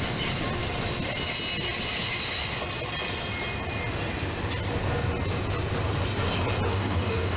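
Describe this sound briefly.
Model freight train running past on its track: a steady hum with the rolling rattle and squeal of the locomotive's and cars' small metal wheels on the rails.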